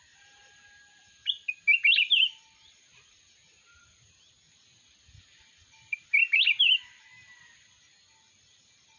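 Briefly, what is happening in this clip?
Red-whiskered bulbul singing short, bright phrases of quick warbled notes.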